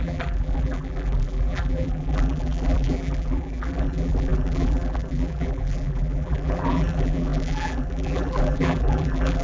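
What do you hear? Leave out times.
Passenger train coach rolling slowly through station points, heard from inside the cabin.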